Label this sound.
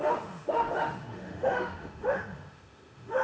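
dog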